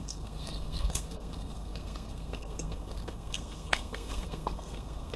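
Close-up chewing and biting of a forkful of Hershey's sundae pie: a run of short, sharp wet mouth clicks over a low steady hum.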